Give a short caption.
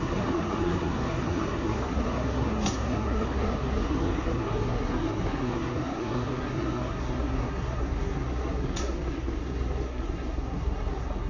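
KAI BB303 diesel-hydraulic locomotive running past.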